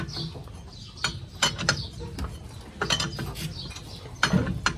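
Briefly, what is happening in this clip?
Ratchet wrench clicking in short runs as nuts are turned on the front axle's leaf-spring U-bolts, with scattered metal tool clinks.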